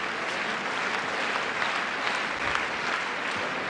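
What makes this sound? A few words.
crowd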